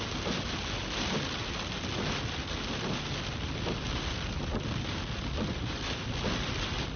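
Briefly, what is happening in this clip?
Heavy rain pelting a car's windshield and roof, heard from inside the moving car as a steady, dense hiss.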